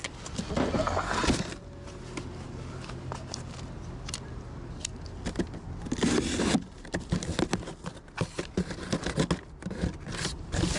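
Cardboard box being picked up and handled: bursts of scraping and rustling cardboard with a few sharp clicks, over a steady low mechanical hum.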